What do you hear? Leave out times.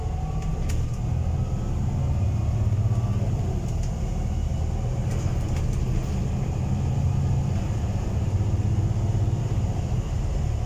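Interior noise of a double-decker bus under way, heard from the upper deck.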